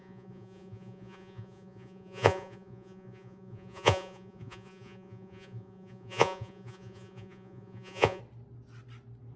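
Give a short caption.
Hand-pressed food chopper slicing strawberries.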